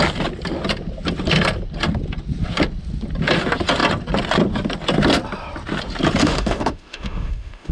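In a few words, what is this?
fish handling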